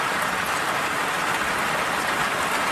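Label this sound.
rain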